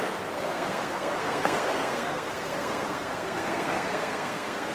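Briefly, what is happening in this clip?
Small sea waves washing and lapping in shallow water, a steady wash.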